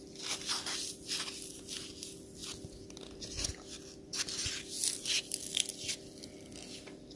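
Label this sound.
crinkling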